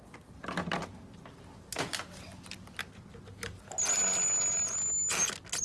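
Cordless drill-driver running for about a second and a half with a steady high whine, driving a screw into a dishwasher pump housing, then cutting off. Two sharp knocks of tool handling come before it.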